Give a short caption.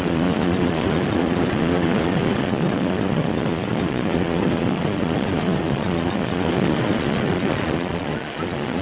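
Wind buffeting the microphone over steady surf on a beach, with faint rapid high calls from a royal tern now and then.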